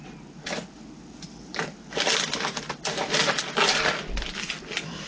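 Plastic bait packaging crinkling and crackling as it is handled and opened, with a dense run of sharp crackles in the middle stretch.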